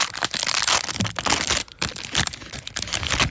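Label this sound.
card pack wrapper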